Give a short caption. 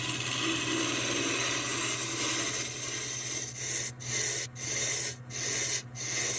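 Jet wood lathe running with a steady motor hum while a hand-held turning tool cuts into the spinning wood blank in a series of short scraping passes.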